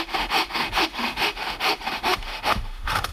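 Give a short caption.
Bow saw cutting through a dry dead branch in four spells of quick back-and-forth strokes, with short pauses between them.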